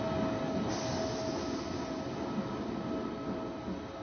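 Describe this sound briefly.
Southeastern Class 465 Networker electric train running past at close range.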